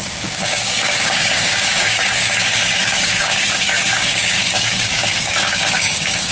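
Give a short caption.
Hot oil sizzling and spattering around whole boiled eggs frying in a covered saucepan.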